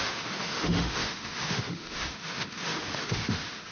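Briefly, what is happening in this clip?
A plastic bag rustling and crinkling as hands dig through it, with a few soft thumps of things being moved.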